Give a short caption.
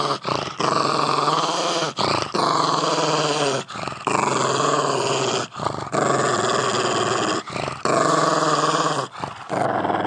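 A pug growling over the squash he is eating: food guarding.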